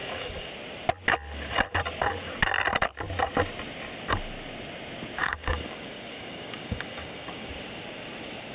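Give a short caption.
Ice axe picks and crampons knocking and scraping on rock while dry tooling.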